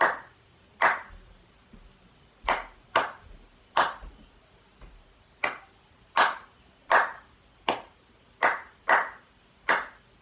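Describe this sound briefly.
A person's hands clapping out the rhythm of a tune's first line: about thirteen single claps with uneven gaps of short and longer spacing, following the note lengths.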